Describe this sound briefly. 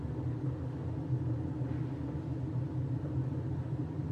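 Weil-McLain 305,000 BTU gas-fired hot water boiler running at high fire: a steady low rumble from the burner. It is burning badly, with a faulty gas valve regulator and nearly 300 ppm air-free carbon monoxide in the flue.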